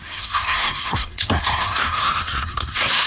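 Pages and cover of an old children's picture book being handled and turned: faint paper rustling with a few short crackles and soft taps.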